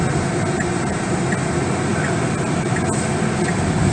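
Steady road and tyre noise inside the cabin of an electric Tesla Model 3 cruising at about 35 mph, a low, even rumble with no engine sound.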